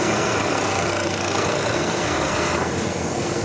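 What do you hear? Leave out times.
Weitu B4 auto-flipping tape edge sewing machine running, its sewing head stitching the tape edge around a mattress with a fast, steady mechanical chatter.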